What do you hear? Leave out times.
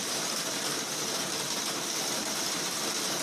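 Heavy rain falling on a roof, heard from the room beneath it: a dense, steady patter of drops.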